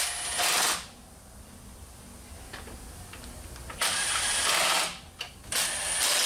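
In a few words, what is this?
power tool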